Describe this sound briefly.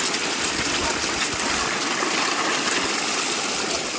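A dense crowd of carp thrashing and splashing at the water's surface as they scramble for thrown feed, a steady churning splash of water.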